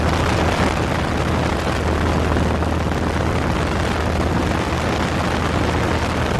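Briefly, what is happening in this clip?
Steady drone of a light aircraft's engine and propeller heard from inside the cabin.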